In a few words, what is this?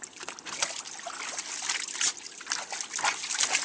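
dog splashing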